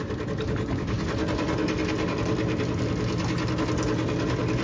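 Steady machine hum with a fine, rapid buzz, from the opened hot-drink vending machine running.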